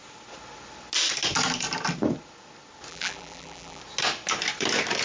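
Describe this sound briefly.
Hard plastic toy track pieces and launcher parts clattering and clicking as they are packed into a plastic storage crate and its sides folded shut. Irregular bursts of rattling.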